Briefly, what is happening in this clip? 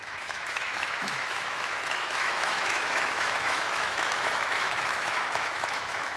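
Congregation applauding.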